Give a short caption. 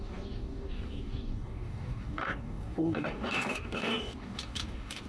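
Cutlery and dishes clinking during a meal.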